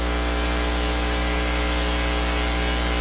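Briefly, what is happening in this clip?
Steady electrical mains hum with a long stack of overtones over a layer of static hiss, unchanging throughout.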